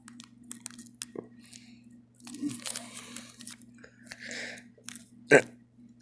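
Light clicking, scratching and scraping of prying at a model hopper car to work its coal load loose, with a longer scrape around the middle and one sharp click about five seconds in. A faint steady hum runs underneath.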